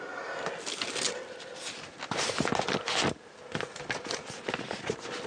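Paper and packaging being handled as an instruction sheet is pulled out: irregular rustling with small knocks, busiest about two and a half to three seconds in.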